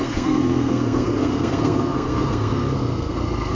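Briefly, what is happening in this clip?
Yamaha YZ450 dirt bike's four-stroke single-cylinder engine running hard, its pitch rising and falling repeatedly as the throttle is opened and closed.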